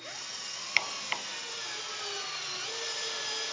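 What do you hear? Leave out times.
A cordless drill with a Phillips bit drives a screw into wood, its motor whine sinking slightly in pitch under load. It ends with a loud, short burst of rapid clicking as the clutch slips when the screw seats.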